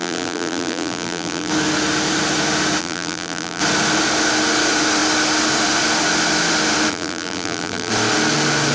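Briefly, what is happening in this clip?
Shop vacuum running steadily, its nozzle held at the cutter of a Tormach PCNC 1100 CNC mill that is machining a UHMW plastic disc.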